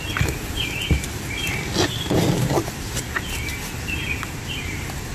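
Miniature schnauzer puppies scuffling in dry grass and mouthing a rubber clog, making scattered soft clicks and rustles. Short, repeated bird chirps sound in the background.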